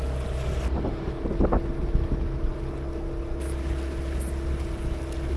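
A small motorboat's engine running steadily while under way, with wind on the microphone.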